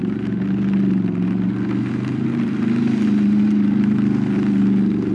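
1980 Chevrolet Tahoe's 5.7 HEMI V8 engine running under load as the truck pushes through deep mud, its pitch rising a little about two and a half seconds in and easing again near the end, over the spatter and crackle of mud thrown by the tyres.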